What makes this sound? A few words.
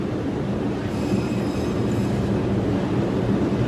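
mechanical noise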